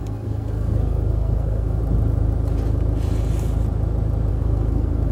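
Steady low hum of a diesel car idling, heard from inside the cabin.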